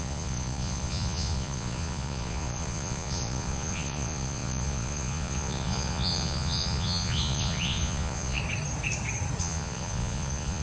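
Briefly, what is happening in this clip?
Steady high-pitched insect drone over a low, constant background rumble.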